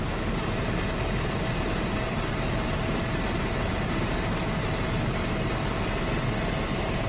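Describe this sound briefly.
Helicopter engine and rotor running steadily in level flight, heard from inside the cabin as a loud, even drone with a few faint steady tones in it.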